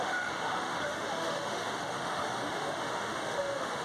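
Steady, echoing din of an indoor swimming pool hall: a constant wash of water splashing and lapping, with no single event standing out.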